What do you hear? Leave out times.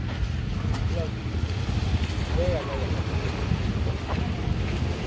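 Wind buffeting the microphone as a steady, uneven low rumble outdoors by the sea.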